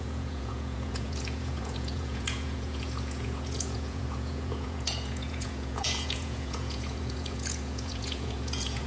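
Mostly near silence with faint sounds of a person eating pasta with a spoon: a few short wet clicks over a steady low hum. The loudest click comes about five and a half seconds in.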